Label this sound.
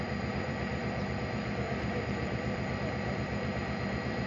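electric train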